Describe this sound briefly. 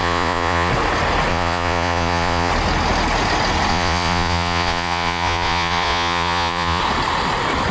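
Class 165 Turbo diesel multiple unit running slowly alongside the platform. Its underfloor diesel engines give a steady rumble mixed with wheel and rail noise.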